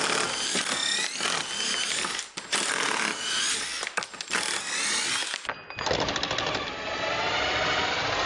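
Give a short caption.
Two DeWalt cordless impact drivers, a 20 V DCF787 and a 12 V DCF801, running in repeated bursts as screws are backed out of a wooden beam: each burst a rising motor whine over the rapid rattle of the impact hammer.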